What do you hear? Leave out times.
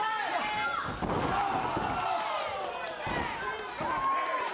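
Crowd shouting and cheering around a wrestling ring, with heavy thuds of bodies slamming onto the ring mat.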